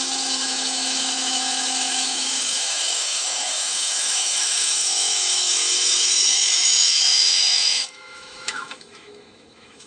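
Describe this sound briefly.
Turning gouge cutting a spinning oak crotch hollow form on a wood lathe.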